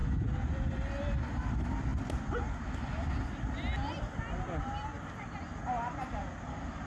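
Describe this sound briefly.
Indistinct distant voices and calls over a low steady rumble.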